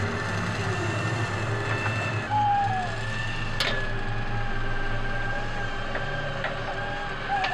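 Huina RC excavator's small electric motors and gearboxes whining steadily as the arm and bucket work, the pitch dropping under load a couple of times, with a few sharp clicks, the loudest about three and a half seconds in.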